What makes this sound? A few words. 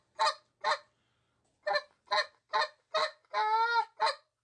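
goose call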